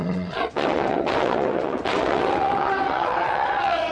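Horror-film soundtrack excerpt. A low growling voice ends about half a second in. Then comes a sudden loud noisy burst that fades over a couple of seconds, and after it a long held high cry.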